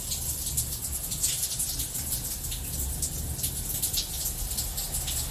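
Steady rain from a thunderstorm, with dense small drop ticks over a low, even rumble.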